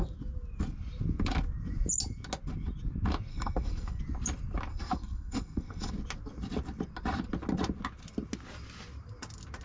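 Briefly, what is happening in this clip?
Hand tools clinking and knocking on metal under a car while the prop shaft hanger bolt is undone, in a steady run of irregular clicks with a few louder knocks.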